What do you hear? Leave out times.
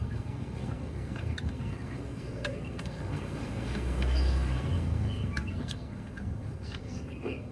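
Small birds chirping in short scattered calls over a steady low background hum.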